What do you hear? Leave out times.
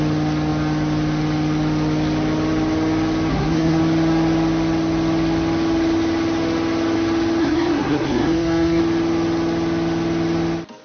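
Aircraft piston engine and four-blade propeller running at high power on a ground run-up after warm-up.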